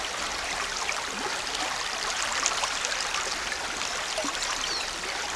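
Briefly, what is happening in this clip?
Small river flowing: a steady rush of water with fine trickling and splashing.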